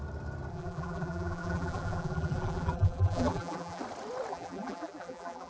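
Boat motor running steadily, then cutting out with a short thump about two and a half seconds in, leaving the sound of water against the inflatable boat's hull.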